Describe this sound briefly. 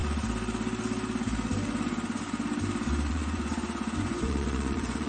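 A 6.5 HP single-cylinder petrol engine running steadily, driving a sugarcane crusher's rollers as cane is fed through.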